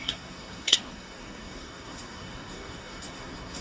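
Camping gas stove being fitted to its gas cartridge: a small click, then a sharp metallic click about a second in. Faint high bird chirps follow in the second half.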